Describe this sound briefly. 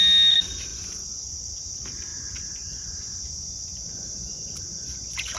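Handheld metal-detector pinpointer alerting: a short beep.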